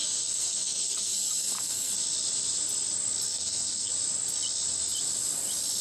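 Steady high-pitched insect chorus, with a few faint short chirps over it now and then.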